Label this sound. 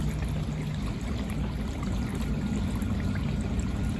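stream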